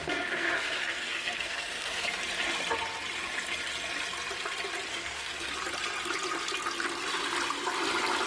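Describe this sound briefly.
Toilet flushing.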